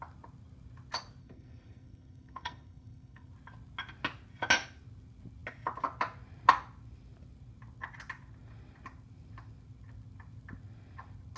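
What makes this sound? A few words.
pulley bolt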